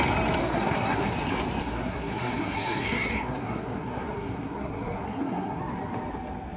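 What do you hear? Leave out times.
The San Francisco Zoo's "Little Puffer" miniature steam train passes close by with its passenger cars, its wheels running and clattering on the rails.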